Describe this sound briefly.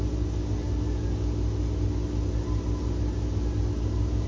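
Steady low rumble with a constant droning hum of machinery.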